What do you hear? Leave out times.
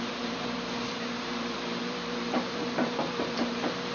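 A utensil clicking against a mixing bowl as an egg is stirred into cake batter.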